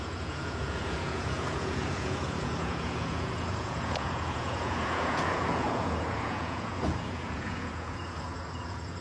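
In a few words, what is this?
cricket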